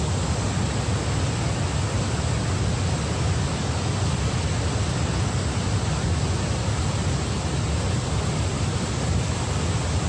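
Large tiered waterfall: loud, steady rushing of falling water with a strong low rumble, unchanging throughout.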